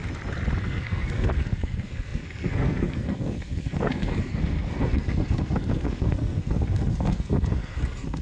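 Mountain bike descending a dusty dirt trail at speed: wind buffeting the microphone, tyres rolling on dirt and the bike clattering over bumps in frequent short knocks.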